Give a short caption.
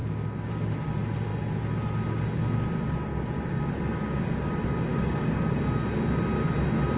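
Cabin noise of an ATR 72-200 turboprop airliner on approach: the steady drone of its propellers and Pratt & Whitney PW124B engines.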